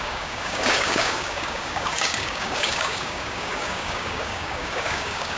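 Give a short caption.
Steady rush of a small creek's flowing water, broken by a few short splashes or knocks.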